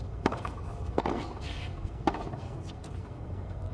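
Tennis ball struck by rackets three times in a short point, a serve and two shots, sharp pops about a second apart over steady low stadium ambience.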